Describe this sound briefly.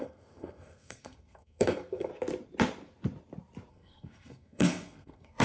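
Chopped chicken scraped off a plastic cutting board into a plastic food container, with light scraping and ticks.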